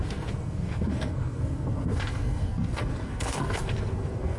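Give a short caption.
Footsteps knocking on a steep pull-down staircase and the clunk of a roof hatch being pushed open: a run of irregular sharp knocks over a low rumble.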